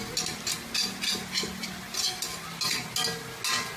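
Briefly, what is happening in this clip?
Metal cooking utensil scraping and clinking against a stainless steel pan while chopped turkey meat is stirred.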